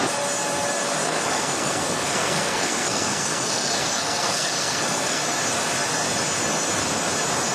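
Steam-powered sawmill machinery running: a loud, steady, unbroken din with a faint sawing character.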